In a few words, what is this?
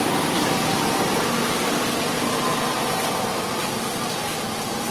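ambience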